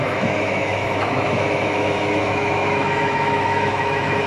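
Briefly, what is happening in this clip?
Wood lathe: a steady low hum with a series of sharp knocks around a square wooden blank mounted between the centres.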